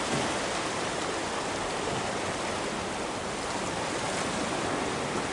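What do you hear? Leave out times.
Sea waves washing against shore rocks, with wind.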